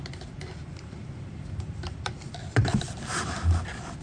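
Scattered light clicks and taps of handling, then one sharp knock about three seconds in as a plastic drink cup with a straw is put down.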